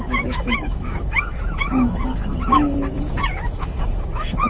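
Newborn puppies, three days old, squeaking and whimpering: many short, high cries that rise and fall, one after another, over a steady low rumble.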